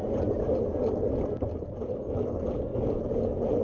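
Steady rushing noise of riding along a road, with wind on the microphone.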